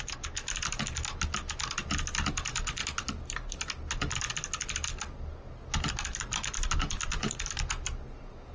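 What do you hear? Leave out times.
Fast typing on a Rakk Lam-Ang Pro mechanical keyboard with Kailh Box White clicky switches.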